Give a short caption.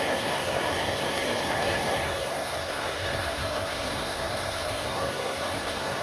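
Hand-held hair dryer blowing a steady rush of air.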